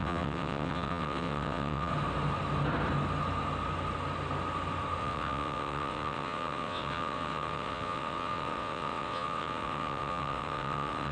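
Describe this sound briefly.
Steady engine-like mechanical hum with a constant high whine.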